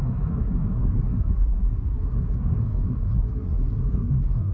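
Steady low rumble of a moving car, engine and road noise as heard inside the cabin.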